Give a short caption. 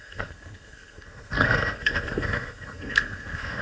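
Handling noise from a climber's rope, gear and clothing close to the camera: scattered clicks, scrapes and rustles.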